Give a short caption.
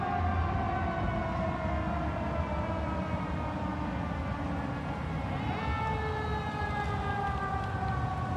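Fire engine siren rising quickly.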